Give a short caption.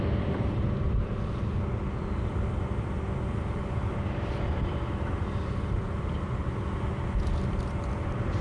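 A steady engine drone holding an even pitch, over a low rumble of wind on the microphone.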